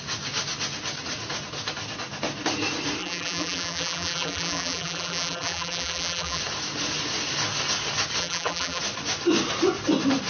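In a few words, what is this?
shaving brush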